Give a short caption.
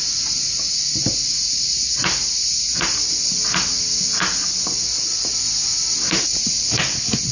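Kitchen knife cutting potatoes on a plastic cutting board.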